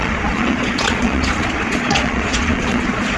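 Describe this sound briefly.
Close-miked eating with the hand: wet mouth clicks and smacks while chewing rice and dal, scattered irregularly over a faint steady hiss.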